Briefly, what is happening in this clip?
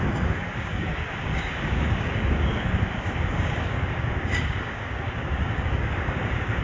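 Road traffic: a steady low rumble of passing cars and scooters.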